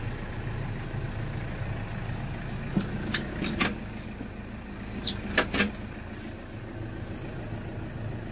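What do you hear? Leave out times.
Mazda Brawny's diesel engine idling steadily.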